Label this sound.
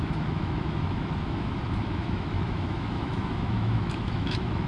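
background noise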